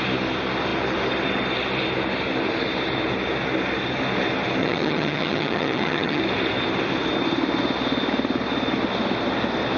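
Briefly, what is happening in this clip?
RAF Aérospatiale SA 330 Puma, a twin-turbine helicopter, flying in and coming down to a low hover. The rotors beat steadily and a high turbine whine runs over them.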